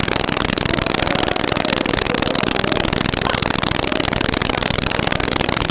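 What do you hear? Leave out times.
Steady, loud hiss-like static with no distinct events or voices standing out: a badly degraded audio track.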